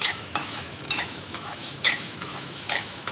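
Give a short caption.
Rice being dry-roasted in a little oil in a stainless steel kadhai: a slotted steel spoon stirring and scraping the grains against the pot with frequent light clinks, over a faint sizzle.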